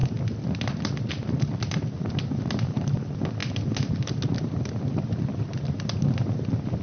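Wood fire burning in a fireplace: many small crackles and pops over a low steady rush of flames, with a brief louder cluster of crackles near the end.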